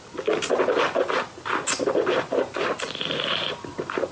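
A sip of wine being tasted: small wet slurping and swishing noises in the mouth, with a short hiss of air drawn in through the wine about three seconds in.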